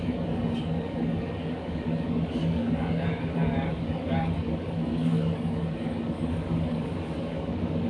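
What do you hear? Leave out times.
Cremation furnace burner and blower running steadily, a constant low hum and rush of air and flame.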